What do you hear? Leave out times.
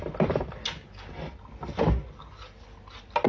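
Plastic hinged-lid vegetable chopper being pressed down on a potato: a string of irregular plastic clacks and knocks.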